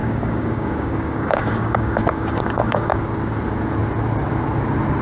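A quick run of about eight sharp clicks and taps over a second and a half, the first the loudest, from unhooking and handling a freshly caught white perch. A steady low hum runs underneath.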